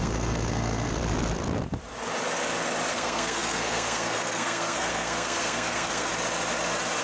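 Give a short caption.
Goodman central air-conditioner condenser running: a steady rush of air from its fan over a low hum from the compressor.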